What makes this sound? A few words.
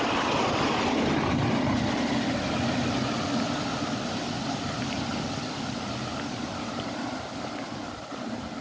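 vehicle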